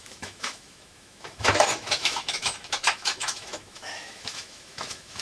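Handling noise of small tools: scattered sharp clicks, then a busy run of clicks and light metal clinks about one and a half seconds in, as a drill and its bits are picked up and sorted.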